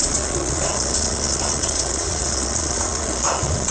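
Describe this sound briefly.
Freshly added chopped onions sizzling steadily in hot oil with cumin seeds, a continuous crackling fry.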